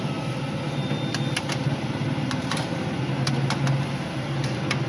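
A perforated steel skimmer clinks and taps against an iron kadai as fried medu vadas are lifted from the oil, about ten sharp clicks, several in quick pairs. Under them runs a steady low hum.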